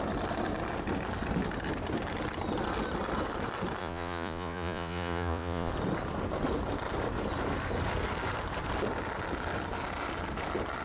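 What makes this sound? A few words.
firecrackers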